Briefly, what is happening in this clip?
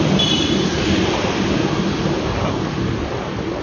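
Road traffic heard from a moving bicycle.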